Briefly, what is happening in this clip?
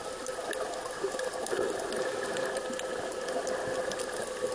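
Muffled underwater sound picked up by a submerged camera: a steady hum with scattered clicks and crackles throughout.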